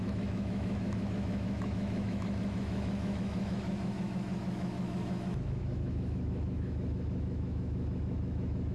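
A car engine idling, loud and close. A little over halfway through, the sound changes abruptly to a deeper tone.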